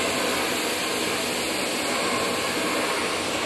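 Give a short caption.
Handheld hair dryer blowing on hair.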